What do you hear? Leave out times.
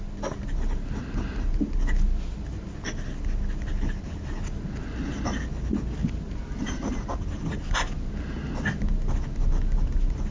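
Moonman C3 fountain pen's fine steel nib writing on Oxford Optik paper, heard close up: faint, irregular scratching of pen strokes that sounds like writing with a pencil.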